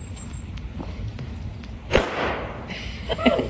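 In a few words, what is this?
bamboo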